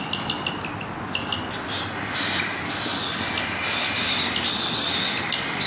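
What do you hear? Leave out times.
Baby cockatiels giving food-begging calls while being syringe-fed by hand.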